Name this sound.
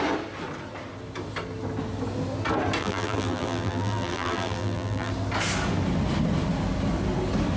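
dog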